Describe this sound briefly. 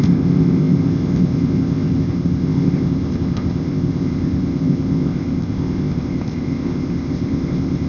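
Jet airliner cabin noise during landing: a steady rumble of engines and airflow as the plane touches down and rolls out on the runway.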